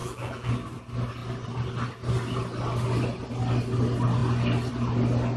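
Electrolux LT08E Turbo Agitação top-load washing machine humming steadily as its drum begins the spin cycle, turning slowly through the rinse water and gathering speed gradually.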